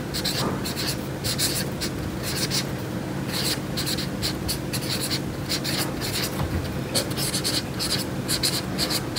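A pen writing on lined notebook paper: faint, short scratching strokes in quick runs, with brief pauses between words.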